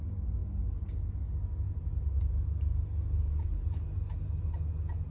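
Steady low rumble, with a series of light clicks and taps from the clear plastic hamster exercise ball being handled, starting about midway.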